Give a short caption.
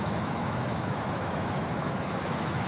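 Crickets chirping.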